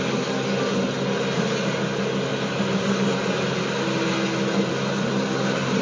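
Kubota SR-J5 combine harvester running steadily as it cuts through standing rice: a dense, even drone of engine and machinery, with a brief higher tone about three and a half seconds in.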